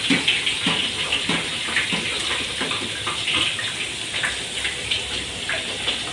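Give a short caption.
Hot oil in a deep fryer sizzling steadily around a basket of French fries, a constant hiss full of small crackles.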